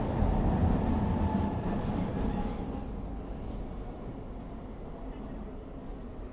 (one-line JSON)
{"title": "City of Brussels, Belgium - Metro between De'Brouckere and Gare Centrale", "date": "2013-06-19 14:15:00", "description": "The Metro recorded with EDIROL R-09.", "latitude": "50.85", "longitude": "4.36", "altitude": "34", "timezone": "Europe/Brussels"}